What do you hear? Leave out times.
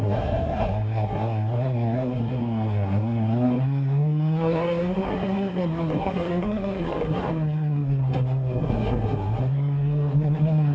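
Rally buggy's engine heard from inside the cockpit at racing pace, its pitch climbing under acceleration and dropping back several times, over the steady noise of the car on the dirt track.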